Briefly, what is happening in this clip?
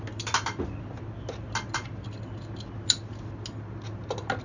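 Irregular sharp metallic clicks and snaps of a hand tool cutting a factory crimp clamp off a rubber vacuum hose and working at the hose, over a faint steady low hum.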